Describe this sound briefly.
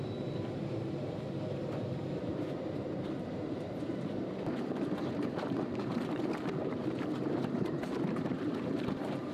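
Large stainless-steel feed mixer running.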